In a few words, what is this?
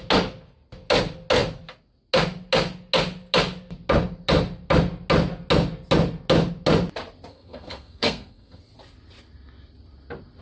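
hammer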